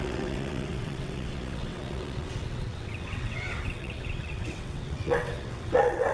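Short barking animal calls, several in quick succession near the end, after a thin high call about three seconds in, over a steady low engine rumble.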